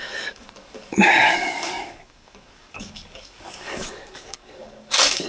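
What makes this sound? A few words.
breathing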